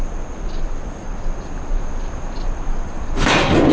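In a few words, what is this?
door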